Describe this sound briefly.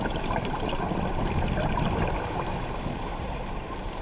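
A scuba diver's regulator breathing underwater, heard through an action camera's waterproof housing over a steady muffled water rush.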